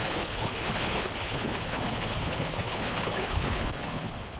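Steady rain falling on wet ground and foliage, an even hiss that cuts off abruptly about four seconds in.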